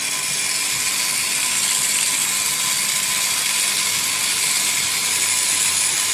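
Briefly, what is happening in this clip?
Märklin H0 model trains running on stamped-metal M-track, a steady rattling clatter of wheels over the rail joints and small motors running.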